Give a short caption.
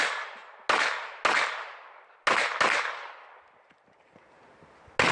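Pistol shots from an IPSC practical-shooting competitor, each with a short echoing tail.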